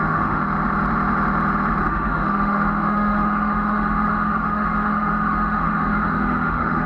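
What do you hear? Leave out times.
Sport motorcycle engine running at a steady road speed, heard through a heavy rush of wind over the microphone.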